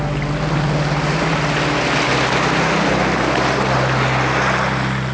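A small wave washing up a pebble beach. The hiss of surf swells about two seconds in, peaks in the middle and eases off as the water draws back.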